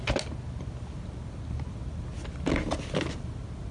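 Hands handling a cardboard VHS tape sleeve: a few short clicks and scrapes near the start, then another short cluster of clicks a little under three seconds in.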